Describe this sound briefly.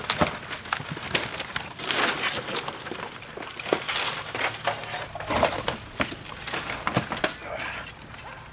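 Clatter of camper demolition debris, wood cracking and splintering and sheet metal knocking, as pieces are torn off and thrown onto a pile. Many sharp knocks follow one another irregularly throughout.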